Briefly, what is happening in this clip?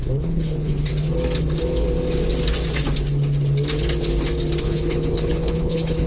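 A rally car's engine heard from inside the cabin on a gravel stage.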